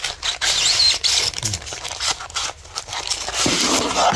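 Paper wrapper of a kebab crinkling and rustling in irregular spurts as it is unwrapped by hand, with one sharper, louder crackle near the end.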